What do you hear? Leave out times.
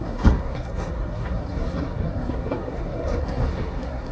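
Tram running along the track.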